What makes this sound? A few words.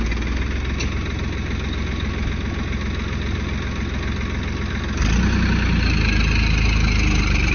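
tractor engine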